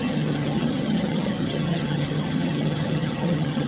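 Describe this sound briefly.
Pet grooming dryer's blower motor running steadily.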